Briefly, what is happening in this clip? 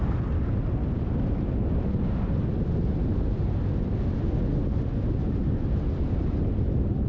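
Wind buffeting a helmet or chest-mounted action camera's microphone while skiing downhill, a steady loud rumble. Over it.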